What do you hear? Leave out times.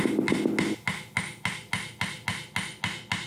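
Bursts of quick metal-on-metal hammer blows on a punch, driving at stuck taper pins in a South Bend lathe apron.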